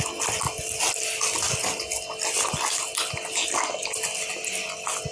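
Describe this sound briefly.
A dog eating wet pâté from a stainless steel bowl: quick, irregular licking and smacking clicks.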